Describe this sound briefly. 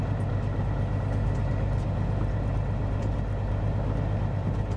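Semi-truck's diesel engine running as the truck creeps along at low speed, heard from inside the cab as a steady low drone.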